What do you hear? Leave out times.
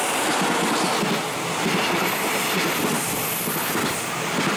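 Container freight train passing close by at speed: a steady rumble with the wagons' wheels clattering rhythmically over the rail joints.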